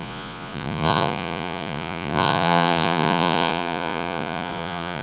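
Mercedes-Benz W140 S320's 3.2-litre straight-six engine revving as the car pulls away: a short blip of the throttle about half a second in, then a rev that rises near two and a half seconds in and holds steady before easing off.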